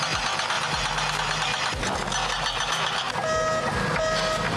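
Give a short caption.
Heavy construction machine's engine running steadily under a backup alarm.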